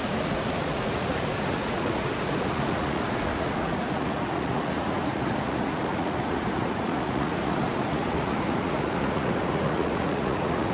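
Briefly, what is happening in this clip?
Rushing mountain creek water, a loud, steady wash of noise with no distinct strokes.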